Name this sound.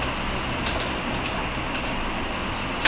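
transmission parts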